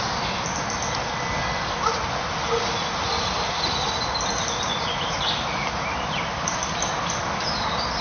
Silence Valley, Olivais Sul 1800 Lisboa, Portugal - Quarantine Park
"Sillence Valley" a park that retains its name againg because of the quarantine period, much less cars, much more birds. Recorded with a SD mixpre6 and a pair of clippy primo 172 in AB stereo configuration.
Área Metropolitana de Lisboa, Portugal, March 2020